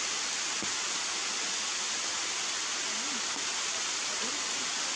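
Steady, even hiss of outdoor background noise, with two short clicks, one about a second in and one a little past three and a half seconds in.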